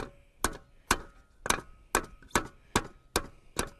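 Steady blows with a block of wood, used in place of a hammer, about two a second: tapping the water pump housing with its new impeller down onto the driveshaft of a 2006 Yamaha 15 hp outboard's lower unit.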